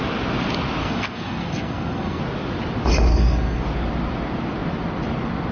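Steady hum of road traffic from the elevated expressway overhead. About three seconds in comes one short, loud crash with a deep thump and a glassy chink, lasting about half a second.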